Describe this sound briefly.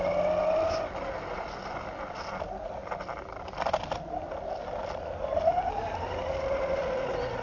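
Radio-controlled model car's motor heard from on board the car, its pitch rising and falling with the throttle over tyre and ground noise.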